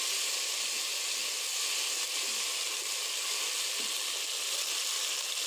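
Chopped onions and ginger paste sizzling steadily in hot oil in an aluminium pot.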